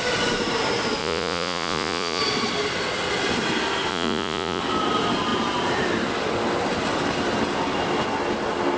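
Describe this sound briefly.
JR West electric commuter train pulling into the station and passing close.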